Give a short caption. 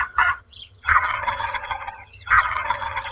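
Turkey yelping, about eight short notes in a row.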